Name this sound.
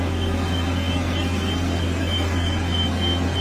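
transporter engine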